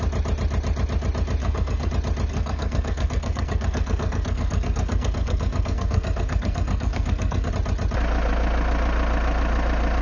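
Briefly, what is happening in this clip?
Engine idling with a fast, even chugging.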